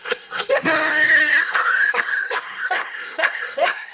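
Hearty laughter in quick repeated ha-ha pulses, stretching into one longer held laugh about a second in, then back to short pulses.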